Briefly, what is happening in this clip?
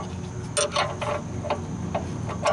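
Open-end wrench clicking against an oil-pan drain plug as the plug is tightened in short strokes: irregular sharp metal clicks, often in quick pairs.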